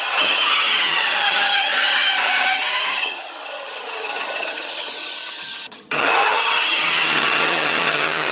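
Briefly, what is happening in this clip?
Performax 4-1/2-inch compact circular saw cutting through old wooden flooring and plywood subfloor.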